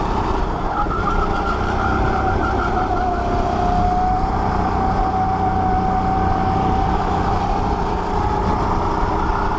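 Rental go-kart engine running at racing speed, heard onboard over steady wind noise; its note dips slightly about two and a half to three and a half seconds in, then holds steady.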